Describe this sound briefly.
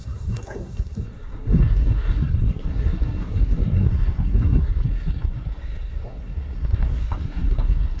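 Wind buffeting the microphone in a low, uneven rumble, over lake water lapping at the aluminium boat.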